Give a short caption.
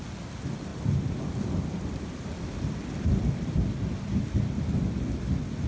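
Thunderstorm: a steady hiss of rain.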